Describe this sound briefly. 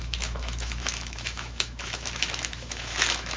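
Plastic mailer bag crinkling and tearing as it is pulled open by hand.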